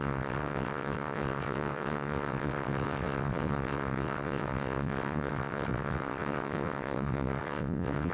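Small fishing boat's engine running steadily, with wind and water noise rushing over it. A louder gust comes near the end.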